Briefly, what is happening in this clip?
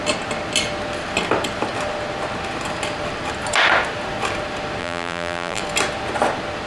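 Small metal parts clinking and knocking as a mains inverter's finned metal casing and its screws are fitted back together by hand: irregular sharp clicks scattered throughout.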